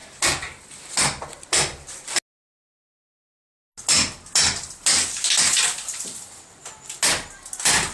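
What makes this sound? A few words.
knocks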